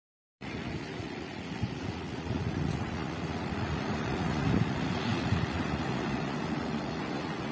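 Wind buffeting the microphone over the steady wash of surf breaking on the beach, cutting in abruptly less than half a second in after silence.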